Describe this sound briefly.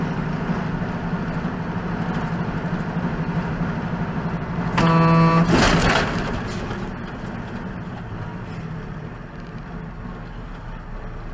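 Vehicle driving noise from a dashcam.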